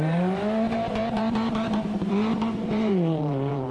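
Maruti Suzuki Gypsy engine revved hard with the 4x4 stuck in deep mud: the pitch climbs in the first half second, is held high for a couple of seconds, then drops back near the end as the throttle is eased.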